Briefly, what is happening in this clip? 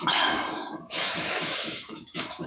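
Close-up eating sounds: a person chewing a mouthful of rice and roasted chickpeas eaten by hand, with small mouth clicks and several hissing breaths.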